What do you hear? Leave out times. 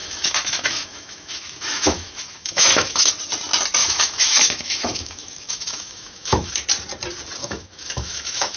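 A water sharpening stone scrubbed back and forth on 240-grit sandpaper to flatten its hollowed face and grind out deep scratches.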